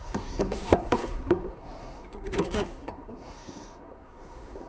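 Kitchen knife slicing and chopping an onion on a thin plastic cutting board. A quick run of sharp cuts through the first three seconds, then a few scattered ones.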